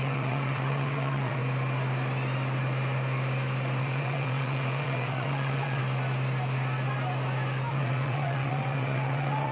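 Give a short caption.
A fire truck's engine running at a steady speed with a loud, unchanging low drone. Over it, a crowd of people shout and call to one another.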